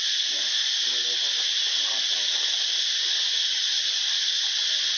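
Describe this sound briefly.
Steady, high-pitched insect chorus.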